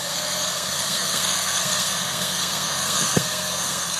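Case IH 9380 Quadtrac tractor's diesel engine running steadily while pulling a wide field cultivator, with one brief knock about three seconds in.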